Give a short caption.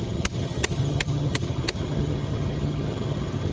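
Hand hammer striking a red-hot old file on a steel anvil while forging a knife blade.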